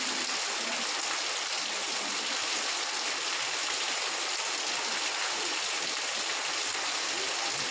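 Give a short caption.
Heavy rain falling on a paved street, a loud steady hiss.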